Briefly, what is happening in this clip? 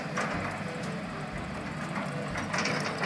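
Diesel engine of a concrete mixer truck running on a work site.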